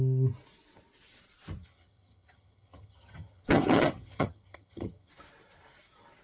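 Handling noises: scattered light knocks and taps, with one louder clatter about four seconds in, as parts are moved about and set down.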